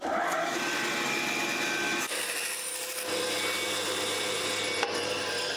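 Woodworking bandsaw running and making a 45-degree cross cut through a thin strip of wood: a steady motor hum under the hiss of the blade, starting abruptly.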